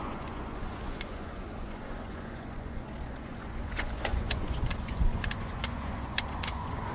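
Road bike riding along a road: steady wind rumble and tyre noise, with a few sharp, irregularly spaced metallic clicks from the bike in the second half.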